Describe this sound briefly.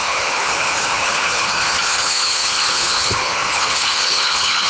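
Angle grinder running on metal, its motor pitch wavering as it bites.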